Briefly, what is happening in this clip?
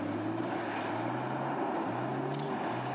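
Off-road 4x4's engine revving as it drives through shallow water on a pebble beach, its pitch climbing again and again in a series of rises and growing louder as it comes closer.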